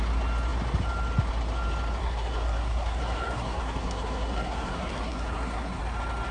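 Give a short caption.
Semi truck's back-up alarm beeping at an even pace while the rig reverses, over a loud, steady low rumble from the truck.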